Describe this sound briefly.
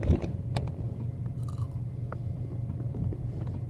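A person chewing and crunching food close to the microphone.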